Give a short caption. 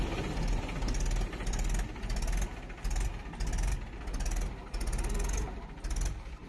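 Mahindra 475 DI tractor's diesel engine running with a pulsing beat.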